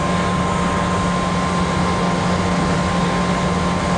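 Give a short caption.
Steady electric machinery hum: a low drone with a thin high whine above it, unchanging throughout.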